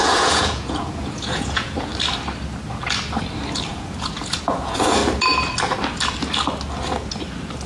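A woman taking a mouthful of rice and braised pork belly from a glass bowl, a loud scooping bite at the start, then chewing with soft clicks and smacks of the mouth. Chopsticks clink against the glass bowl about four and a half seconds in.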